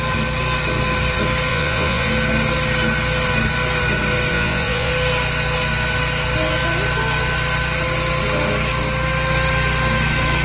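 Corded electric angle grinder running at a steady high whine as it grinds down a cow's overgrown hoof.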